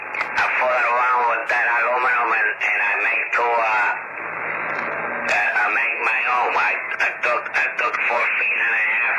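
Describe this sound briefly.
A man's voice received over a CB radio on lower sideband, coming through the radio's speaker as thin, narrow-band speech with no bass or upper treble. He talks continuously, with only short pauses.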